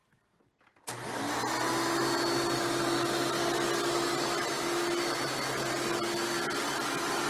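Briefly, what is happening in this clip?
Scattered clicks and knocks of a vacuum hose and its plastic parts being handled.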